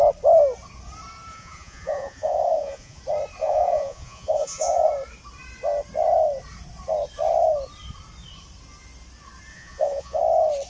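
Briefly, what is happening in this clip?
Spotted dove cooing.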